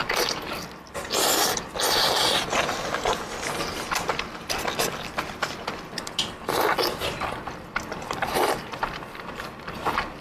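A person biting and chewing braised pork intestine: wet, squishy mouth sounds coming in irregular bursts, the loudest about seven seconds in.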